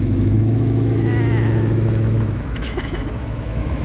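Classic Ford F-series pickup driving past at low speed, its engine running with a deep, steady note that drops away about two and a half seconds in as the truck moves off.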